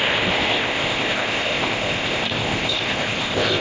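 Steady background hiss, with two light clicks of a metal spoon against a ceramic soup bowl about half a second apart near the end.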